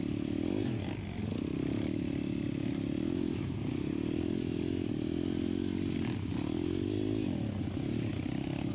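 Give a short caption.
Pit bike engine under way off-road, its revs rising and falling over and over as the throttle is opened and closed.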